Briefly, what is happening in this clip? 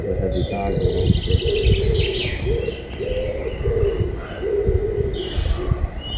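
A pigeon cooing in a low phrase repeated over and over, with small birds giving short high chirps above it.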